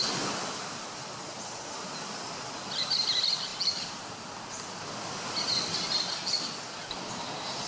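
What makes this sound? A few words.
animal calls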